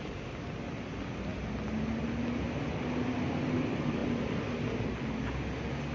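Steady hiss of rain falling on wet pavement, with a low hum that swells from about one and a half seconds in and fades again.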